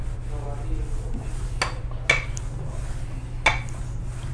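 Rolling pin working chilled laminated croissant dough on a granite counter: about five sharp, irregularly spaced clacks as the pin knocks and shifts on the stone, over a steady low hum.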